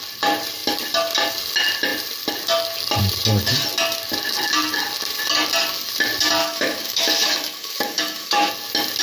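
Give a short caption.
Shallots and garlic cloves sautéing in oil in a steel pan: a steady sizzle with many small crackles, stirred now and then with a spatula.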